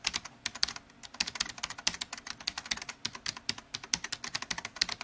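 Computer keyboard typing: fast, uneven key clicks that stop suddenly just before the end.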